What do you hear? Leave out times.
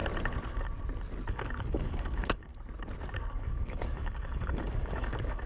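Wind buffeting the camera microphone over the rumble and rattle of a mountain bike descending a rocky dirt singletrack, with frequent knocks as the tyres hit rocks and roots.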